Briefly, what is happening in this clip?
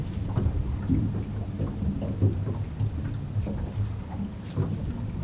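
Wind buffeting the microphone and water slapping against the boat hull.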